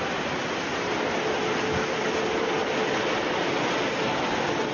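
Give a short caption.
Loud, steady rush of splashing water as a bus ploughs through a flooded road. A vehicle engine's faint steady tone runs underneath.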